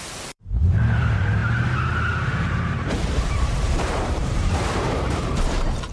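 A burst of loud static hiss for about a second, then a motor vehicle's engine running loud with a rising low hum and noise over it, fading out near the end.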